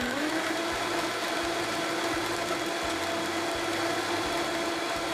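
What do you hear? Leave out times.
Vitamix blender motor running at speed, blending a liquid batter of bananas, dates, eggs and milk.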